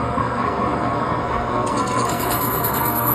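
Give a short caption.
A drill bit in a machine spindle running and cutting holes into a solid aluminum bus bar, a steady mechanical whine with a low hum.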